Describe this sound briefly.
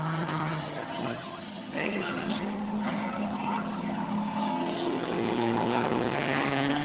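Racing car engines running hard at full throttle.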